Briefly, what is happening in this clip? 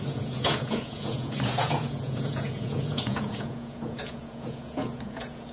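Metal ladle clinking and scraping against an aluminium pressure cooker and a china bowl as cooked chickpea curry is served.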